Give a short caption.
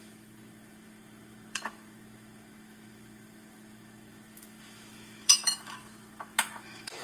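A few light clinks of tableware.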